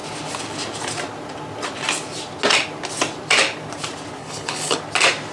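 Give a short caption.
A deck of oracle cards being shuffled by hand and cards laid down on a table: a string of short, sharp card snaps and taps at uneven intervals.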